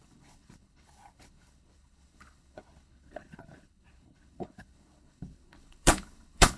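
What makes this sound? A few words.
wood striking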